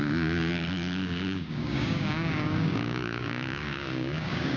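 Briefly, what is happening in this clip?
Motocross bike engines revving hard and easing off as they race past, the pitch rising and falling with the throttle.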